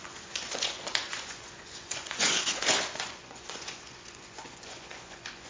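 Newspaper wrapping rustling and crinkling as it is pulled off a potted plant by hand, in irregular bursts that are loudest about halfway through.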